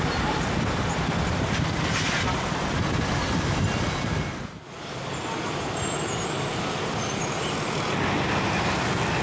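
Steady road traffic noise of motorbikes and cars passing. It dips sharply for a moment about halfway through, then carries on.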